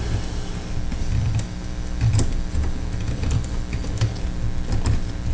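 Small scattered clicks and soft taps of steel tweezers and a soldering-iron tip against a circuit board while an SMD fuse is desoldered, over a low steady hum, with a sharper click near the end.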